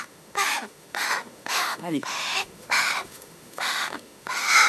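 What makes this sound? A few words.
crow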